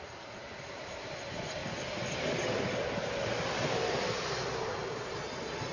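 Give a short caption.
Tatra KT4D tram pulling into a stop: the rumble of its wheels on the rails grows loud as it passes close.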